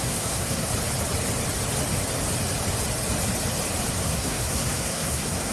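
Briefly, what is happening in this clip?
Steady, loud rushing hiss of a high-pressure water jet blasting out of a pipe outlet into a wide spray.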